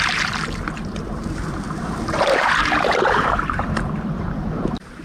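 Small waves washing up on a cobblestone beach, twice: once at the start and more strongly about two and a half seconds in, each fading out.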